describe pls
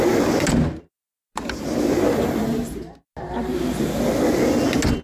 Sound effects > Objects / House appliances
DOORSlid-Samsung Galaxy Smartphone, CU Fiberglass Patio Door, Slide Open, Close Nicholas Judy TDC
A fiberglass patio door opening and closing. Recorded at Lowe's.
close, foley, fiberglass, patio, open, Phone-recording, door